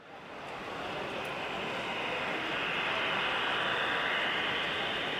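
Model train rolling along the layout track, a diesel locomotive pulling a string of boxcars: a steady rushing of wheels and motor that fades in from a brief dropout at the start and grows louder toward the middle as the cars pass close.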